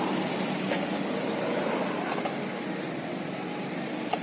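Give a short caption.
Steady rumble of vehicle engines and traffic, with a few sharp clacks of a skateboard on concrete scattered through it.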